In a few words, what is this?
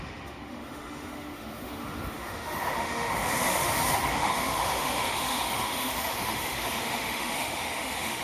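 train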